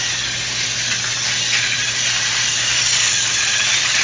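Battery-powered toy trains running on plastic track, a steady whirring hiss with no separate clicks.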